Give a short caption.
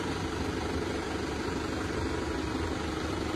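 An engine running steadily with an even hum, over the hiss of rain on floodwater.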